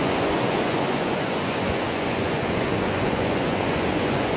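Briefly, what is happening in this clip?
Ocean surf breaking on the shore: a steady wash of wave noise that swells and eases slowly.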